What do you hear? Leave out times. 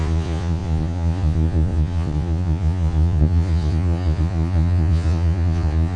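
Fishing boat's engine running steadily, a constant low drone.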